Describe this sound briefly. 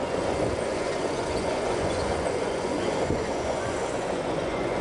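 A steady, loud mechanical rumble from radio-controlled 1:14-scale construction models at work, a Liebherr 960 model excavator and a Volvo articulated dump truck, mixed with the general hubbub of a busy hall.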